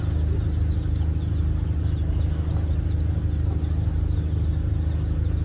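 Steady low hum of the docked fast ferry's machinery running, unchanging throughout, under a hiss of background noise from the quay.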